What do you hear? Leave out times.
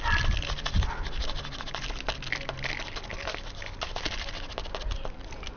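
Hands working potting substrate in around succulents in a pot close to the microphone.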